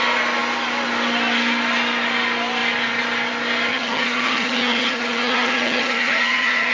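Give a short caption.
Chevy mega truck on 35.5-inch tractor tires grinding through deep mud, its engine held at steady high revs with an unchanging tone.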